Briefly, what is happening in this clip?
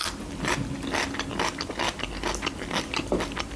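Close-miked crunching as a fresh cucumber stick is bitten and chewed.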